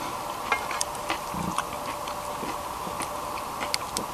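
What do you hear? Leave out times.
Scattered light clicks and taps of a wooden spatula and a fork against a plate as a pancake is cut, over a steady background noise.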